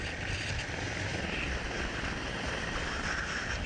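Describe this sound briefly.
Coast guard rescue helicopter hovering low overhead: steady rotor noise mixed with the rush of its downwash and heavy wind buffeting the microphone.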